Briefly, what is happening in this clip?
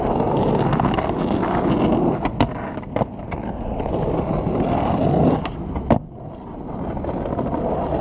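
Skateboard wheels rolling on asphalt: a steady rumble broken several times by sharp clacks of the board and a few brief gaps.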